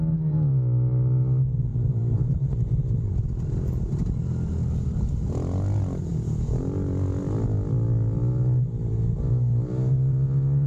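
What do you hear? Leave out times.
Honda CRF110F pit bike's small air-cooled four-stroke single-cylinder engine running hard under the rider, its note rising and falling as the throttle is opened and closed.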